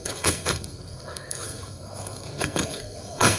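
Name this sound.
chopping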